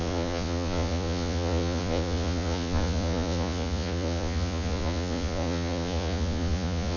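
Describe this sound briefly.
Steady rain pouring down during a thunderstorm, a dense even hiss of drops on pavement and leaves, with a continuous low rumble underneath.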